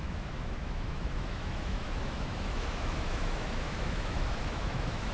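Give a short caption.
Ocean surf washing onto a beach.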